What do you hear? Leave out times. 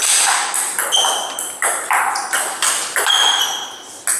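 Table tennis ball bouncing on a Donic table and struck by rubber-faced bats in fast back-and-forth rallies: quick sharp clicks, each with a short ping.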